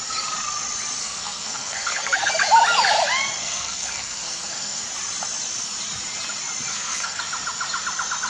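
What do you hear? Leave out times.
Tropical jungle ambience: several birds calling, with rapid trilled calls that come and go and whistled glides, over a steady high-pitched insect drone.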